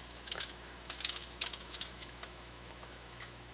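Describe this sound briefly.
Paring knife peeling a beetroot, the blade scraping and slicing off the skin in short, irregular strokes.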